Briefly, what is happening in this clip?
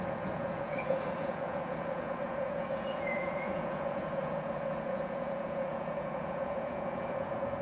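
A steady drone holding one tone.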